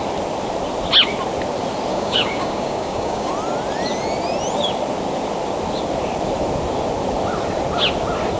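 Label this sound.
bird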